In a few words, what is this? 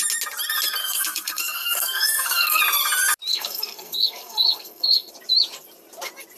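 chisel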